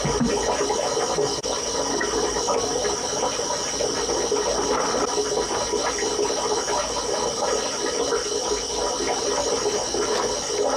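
Night-time chorus of crickets or other insects chirping steadily in a fast pulsing trill, with a few light knocks and small clicks from handling near the start.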